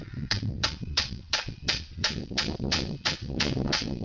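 Ratchet wrench clicking in quick, even strokes, about three a second, as it turns out a long 19 mm bolt.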